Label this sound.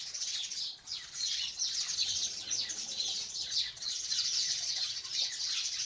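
sparrow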